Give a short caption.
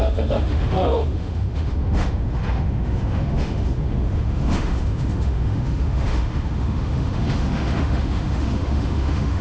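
Vintage Malaxa diesel railcar under way, heard from inside the car.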